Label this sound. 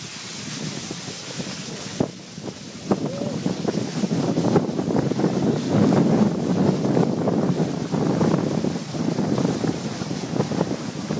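wind and skis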